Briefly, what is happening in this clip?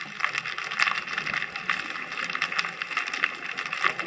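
Underwater ambient sound: a dense, steady crackle of countless small clicks, with almost nothing in the low end.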